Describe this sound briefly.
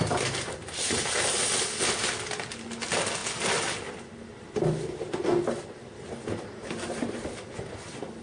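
Plastic shrink-wrap being slit with a knife and peeled off a cardboard box by hand: irregular crinkling and crackling of the polyethylene film with small taps and clicks of handling.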